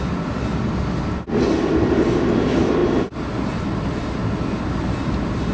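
Steady running noise of a moving Amtrak passenger train heard inside the coach: a continuous rumble from the wheels and rails. It gets louder for a stretch between two brief dropouts, about one and a half and three seconds in.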